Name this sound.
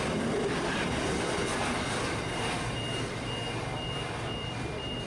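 freight train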